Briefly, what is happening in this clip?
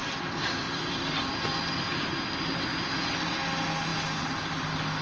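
Small Rimfire 2400 kV brushless electric motor spinning the propeller of an RC snowmobile.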